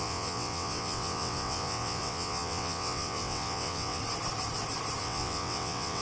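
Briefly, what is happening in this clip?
Castor C314 front-loading washing machine in the wash phase of an intensive cotton programme.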